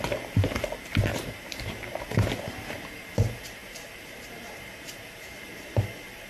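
A hand mixing wet mashed-plantain batter in a bowl: soft squishing with a few irregular light knocks against the bowl. The last few seconds are quieter, with one more knock near the end.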